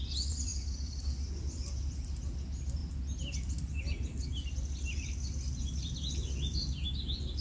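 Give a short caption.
Small songbirds chirping and twittering on and off throughout, faint over a low steady background rumble.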